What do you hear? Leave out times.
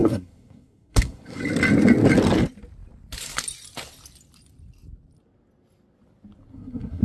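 Glass bottles, jars and liquid-filled balloons dropped and smashing one after another.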